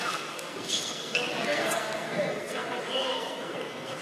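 Wrestling shoes squeaking and scuffing on the mat in short chirps as the wrestlers hand-fight, with a few sharp slaps, under voices in an echoing gym.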